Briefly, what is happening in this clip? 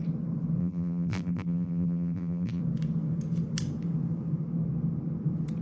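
Small clicks and taps of a screwdriver, a bit case and a drone frame being handled on a table, scattered irregularly, over a steady low hum.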